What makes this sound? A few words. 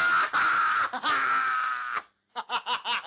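man screaming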